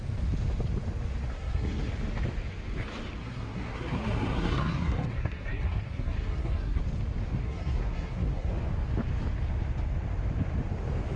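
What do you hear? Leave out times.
Wind buffeting the microphone of a camera riding along on a moving bicycle, a steady heavy rumble.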